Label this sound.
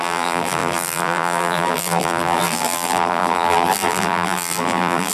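ratchet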